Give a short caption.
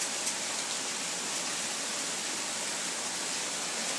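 Steady rain falling on pavement and trees: an even hiss with faint ticks of drops.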